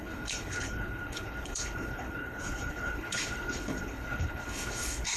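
Light scattered clicks and taps of an egg being cracked and emptied into a bowl and the shell handled, over a faint steady high-pitched tone.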